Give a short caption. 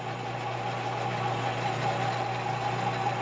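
Metal lathe running, its tool cutting a taper on a wooden handle: a steady motor hum with a higher tone over the hiss of the cut, growing gradually louder.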